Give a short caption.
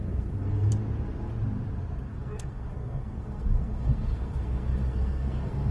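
Road traffic heard from a car driving through city streets: a steady low engine and road rumble.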